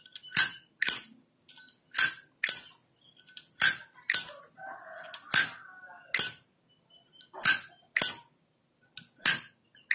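Brass Zippo-style replica lighter's lid flicked open and snapped shut repeatedly: sharp metallic clinks in pairs about half a second apart, about seven pairs, many with a brief high ring.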